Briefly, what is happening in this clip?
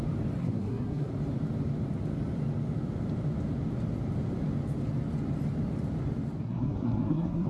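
Airliner cabin noise inside a four-engine Airbus A340-300 in flight: a loud, steady low rumble of engines and rushing air.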